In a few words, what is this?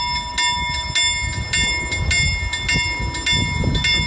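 crossing bell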